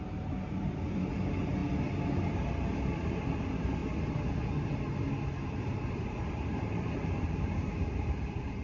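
A Sydney Trains Waratah double-deck electric passenger train running past the platform: a steady rumble of wheels on rails with a hiss over it, easing off slightly near the end.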